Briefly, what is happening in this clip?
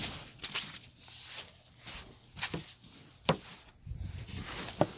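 Snow brush sweeping snow off a car's windshield: a run of short swishing strokes of the bristles through the snow, with a few sharp knocks.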